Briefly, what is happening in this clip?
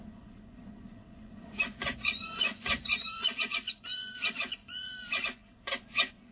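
Peregrine falcons calling.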